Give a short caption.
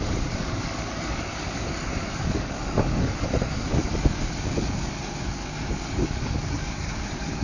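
Kubota MU5501 tractor's four-cylinder diesel engine running steadily as the 4WD tractor works through deep paddy mud with a rotary tiller on the back.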